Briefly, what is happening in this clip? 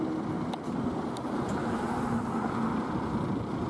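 Seagrave fire engine's diesel idling steadily in the firehouse bay.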